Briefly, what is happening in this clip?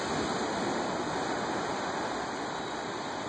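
Ocean surf.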